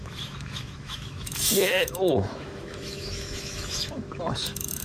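Spinning reel clicking and whirring on light shore-jigging tackle while a hooked fish pulls against the bent rod. A loud exclamation comes about two seconds in.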